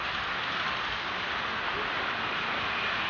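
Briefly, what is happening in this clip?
City street traffic: a steady wash of noise from passing motorbikes and cars.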